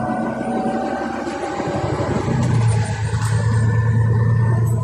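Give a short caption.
Volvo B9TL double-decker bus heard from inside the passenger saloon while under way.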